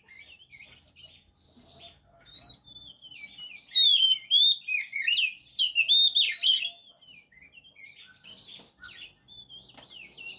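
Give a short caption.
Oriental magpie-robin singing.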